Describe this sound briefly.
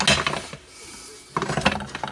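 Old cast-iron G clamps being handled, metal rattling and clicking against metal and glass in two bursts.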